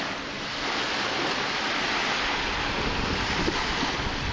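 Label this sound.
ocean waves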